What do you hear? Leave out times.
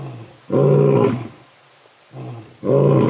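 Two male lions roaring together in a bout.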